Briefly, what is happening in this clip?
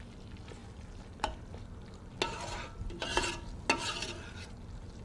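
A metal spoon stirring thick butter chicken gravy in a stainless steel pot, scraping through the sauce in stretches, with a few sharp clicks of metal on metal.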